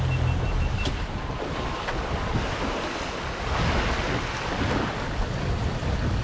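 Wind buffeting the microphone over the rush of a small fishing boat's wake, with the outboard running at trolling speed.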